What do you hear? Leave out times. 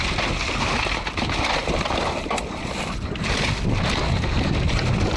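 Mountain bike descending a leaf-covered dirt trail at speed: wind rushing over the microphone with the low rumble of tyres on the ground, and short knocks and rattles from the bike over bumps throughout.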